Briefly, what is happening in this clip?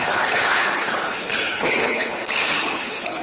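Badminton rally: rackets striking the shuttlecock in sharp repeated cracks, with players' shoes squeaking and thudding on the court mat.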